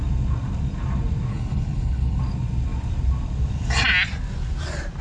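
A short, high, wavering animal call about three and a half seconds in, with a fainter call about a second later, over a steady low rumble.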